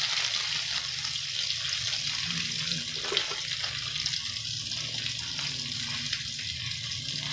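Sliced red chillies, shallots and garlic sizzling steadily in hot oil in a wok, over a low steady hum, with a single light tap about three seconds in.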